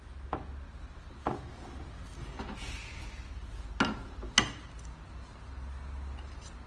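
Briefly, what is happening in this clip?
Wooden bow drill parts handled on a plastic tabletop: scattered light clicks and knocks of wooden dowels and staves.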